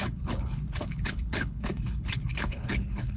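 Tarot cards being handled, making a series of faint, light clicks at uneven intervals.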